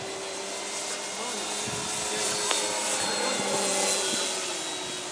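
Overlander Extra 260 radio-controlled model plane flying overhead, its motor and propeller making a steady drone that grows a little louder and then fades as it passes.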